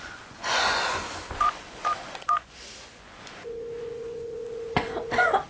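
Three short two-tone keypad beeps as a number is dialled on a corded telephone. A steady phone-line tone follows through the handset for about two seconds, then a few short distressed vocal sounds from a woman.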